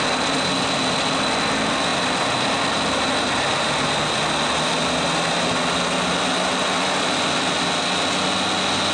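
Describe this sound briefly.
Four O.S. Max 46LA two-stroke glow model aircraft engines running at once on a test board, being run in. They give a loud, steady buzz with a high whine running through it.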